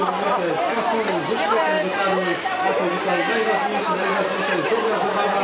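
Several people talking at once: a steady, overlapping chatter of voices with no single clear speaker.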